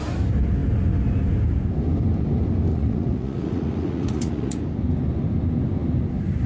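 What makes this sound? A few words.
vehicle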